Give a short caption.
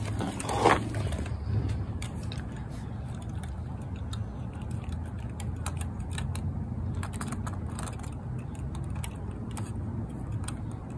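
Small plastic clicks and clacks of miniature toy wheelie bins and a model garbage truck being handled on concrete, scattered irregularly.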